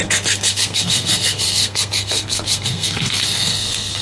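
Steam-train chugging imitation: quick, even 'ch-ch-ch' chuffs, about eight a second, going along with a wooden Thomas the Tank Engine toy being pushed along. About three seconds in the chuffs give way to a steady steam hiss that ends with a short falling whistle.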